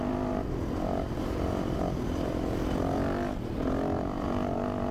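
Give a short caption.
Dirt bike engine running under way, its pitch shifting with the throttle and dropping away briefly a few times.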